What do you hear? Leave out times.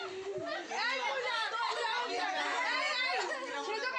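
Several people talking over one another in lively group chatter.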